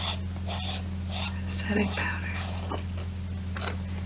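Plastic screw-top lid of a MAC Prep+Prime loose powder jar being twisted open in several short, scratchy turns about half a second apart, over a steady low electrical hum.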